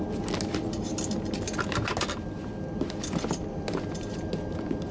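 Airliner cockpit in flight: a steady low drone of the aircraft, with scattered light clicks and small rattles, several to a second.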